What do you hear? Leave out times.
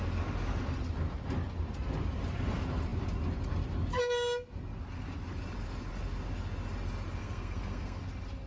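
APSRTC bus running uphill on a forest road, heard from inside: a steady low engine and road rumble.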